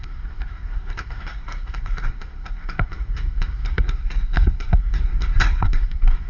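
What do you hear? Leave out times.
Paintball markers firing across the field.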